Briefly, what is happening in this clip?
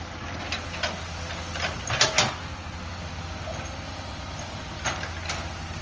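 Excavator's diesel engine running steadily, with sharp clanks and knocks now and then.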